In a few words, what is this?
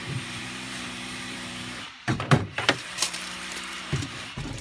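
handling noise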